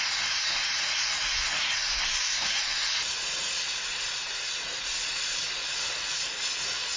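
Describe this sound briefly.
Loud steady hiss of a gas torch flame heating a steel sword blade, and the rushing of burning oil flaring around a hot blade held in a tank. The hiss changes character a couple of times but never stops.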